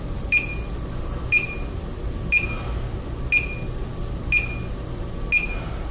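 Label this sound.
CO2 detector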